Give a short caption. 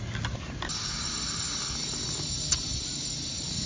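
A spoon clinking a few times against a stainless steel camping cup as coffee is stirred.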